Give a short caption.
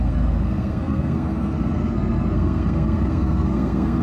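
Diesel engines of loaded dump trucks running under load as the trucks approach, the engine note dipping and rising a couple of times.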